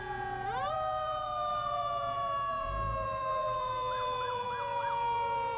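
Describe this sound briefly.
Several fire-truck sirens wailing at once and overlapping. Their pitches slide slowly down.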